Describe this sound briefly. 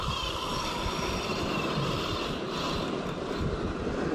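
Wind buffeting the microphone, with small waves washing against the shore rocks.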